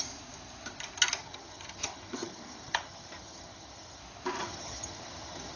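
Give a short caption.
Reel-to-reel tape machine and metal tape reel being handled.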